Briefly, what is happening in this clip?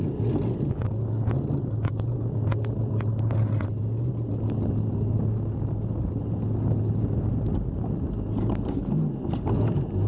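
Formula Offroad unlimited-class buggy's engine heard from inside the cockpit.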